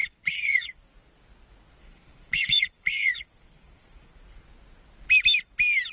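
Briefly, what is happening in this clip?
A duck whistle call blown in a steady rhythm.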